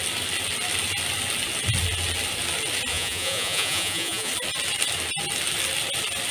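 Grated raw mango frying in oil in a pan: a steady sizzle with many faint fine crackles.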